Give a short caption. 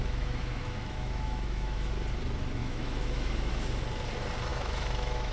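Airbus Helicopters AS365 Dauphin running on the ground with its main rotor turning: a steady low rotor thrum under a constant twin-turbine whine.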